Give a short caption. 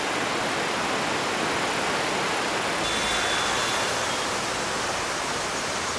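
Steady, loud rushing of a river in flood, an even full-range roar.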